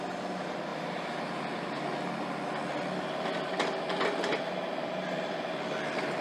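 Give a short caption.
EDI Comeng electric suburban train pulling away from the platform and running off into the distance.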